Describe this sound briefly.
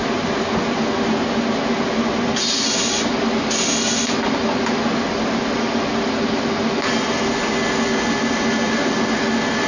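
TIG welding arc tacking steel plate: two arcs.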